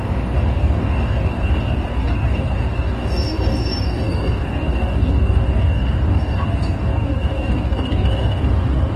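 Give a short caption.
Class 20 diesel locomotive's English Electric eight-cylinder turbocharged engine running steadily, a heavy low rumble with a steady high whistle over it.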